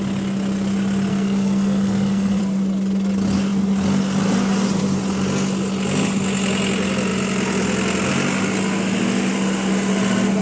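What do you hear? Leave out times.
Off-road jeep engine running steadily at a constant speed, with one unchanging pitch.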